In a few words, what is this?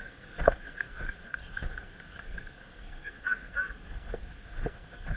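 footsteps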